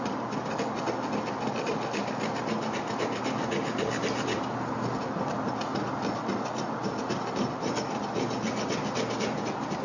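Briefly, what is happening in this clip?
Old damaged paint being scraped and scrubbed off the metal base of a Mitutoyo 7003 stand by hand, a rapid, continuous back-and-forth scratching.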